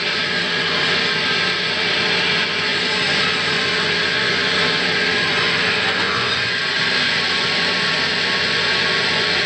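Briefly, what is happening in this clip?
Sawmill band saw running and cutting lengthwise through a large log.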